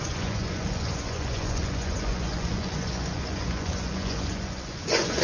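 Onions and tomatoes sizzling steadily in a stainless steel wok over a gas flame. About four and a half seconds in, a metal spatula starts stirring and scraping them around the pan, louder than the sizzle.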